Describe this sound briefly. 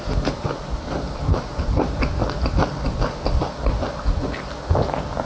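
Close-miked chewing of a mouthful of kkanpung-yuk, deep-fried pork in sauce: soft wet chews and small clicks at an uneven pace.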